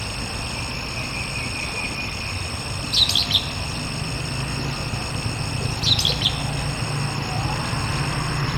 Taomi Ln., Puli Township - Bird calls
Bird calls, Frogs chirping
Zoom H2n MS+XY